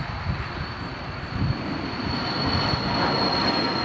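Cessna Citation 560 XLS business jet's twin turbofans at takeoff power as it lifts off and climbs past: a rush of jet noise with a steady high-pitched whine. The noise grows louder about three seconds in as the jet comes closer, and the whine drops slightly in pitch near the end.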